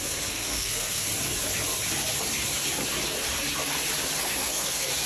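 Water running steadily in a bathtub, an even hiss that cuts off abruptly near the end.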